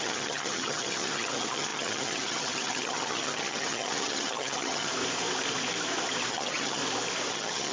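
Liquid soap mixture churning and swirling in a large pot, a steady watery sloshing with a faint hum underneath.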